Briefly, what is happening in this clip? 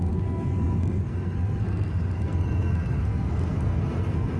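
Cabin noise of an Airbus H175 twin-turbine helicopter in cruise flight: a loud, steady low drone with a constant high whine over it.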